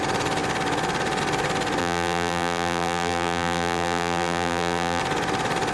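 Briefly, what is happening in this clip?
A small machine running steadily, a whirr and hiss with a constant high hum that does not change.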